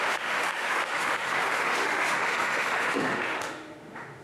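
Audience applauding, with many rapid claps; the applause dies away about three-quarters of the way through.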